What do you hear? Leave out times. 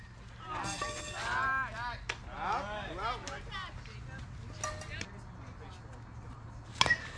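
Players and spectators calling out across a softball field, over a steady low hum.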